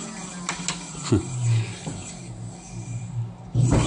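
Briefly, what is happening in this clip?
Electric scooter's 3 kW Bosch hub motor running at high speed with a steady electric whine of several tones. The whine glides down in pitch and fades as the motor slows, a few clicks follow.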